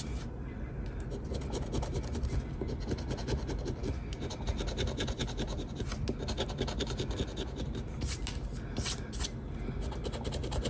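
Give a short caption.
A scratch-off lottery ticket's coating being scraped off: rapid, continuous scratching strokes across the card, with a few brief pauses.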